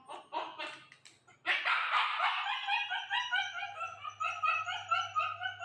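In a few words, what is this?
animal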